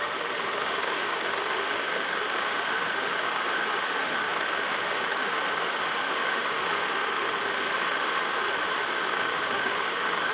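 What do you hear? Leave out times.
Film projector starting with a click.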